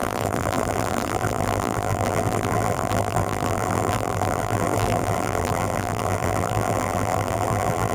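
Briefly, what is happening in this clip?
Sprint car's V8 engine heard close up from the car, running steadily at low speed.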